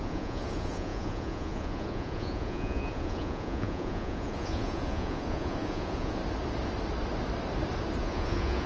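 Trackside outdoor ambience: a steady low rumble and hiss with a thin high insect whine, and a few short bird chirps about two to three seconds in.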